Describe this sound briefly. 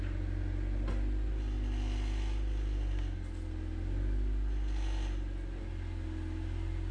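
Honda CRX's small four-cylinder engine running.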